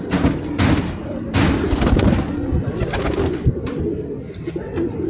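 Domestic fancy pigeons cooing steadily in a loft, broken by a few loud, sharp clatters about a half to two and a half seconds in.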